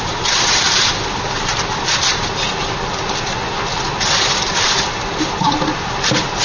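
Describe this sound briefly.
Hand work on metal toy parts: scattered clicks, taps and short scrapes.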